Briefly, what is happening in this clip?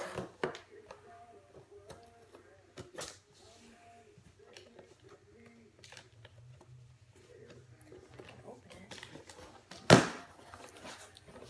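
A cardboard shipping box being cut open with scissors and unpacked: the blades slice the packing tape, and the cardboard flaps and contents rustle and scrape. Irregular clicks run throughout, with a few sharp loud snaps.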